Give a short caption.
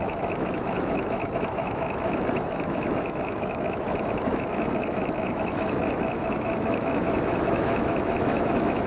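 A 52-volt e-bike motor running at steady speed.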